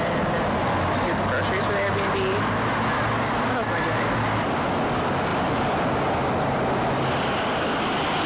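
Loud, dense street traffic noise at a city intersection, with cars passing and a steady low engine hum from a vehicle through the middle. Faint voices sit underneath. It cuts off suddenly near the end.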